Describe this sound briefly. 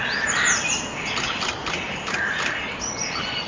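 Birds chirping and calling over a steady background hiss.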